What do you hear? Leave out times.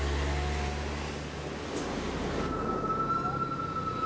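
Heavy diesel trucks climbing a hill in slow traffic, engines running under load.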